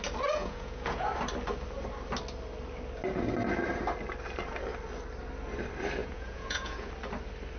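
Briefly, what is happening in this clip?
A spoon scraping and clinking in a metal pot as cooked rice biryani is scooped out and served onto a plate, in scattered strokes.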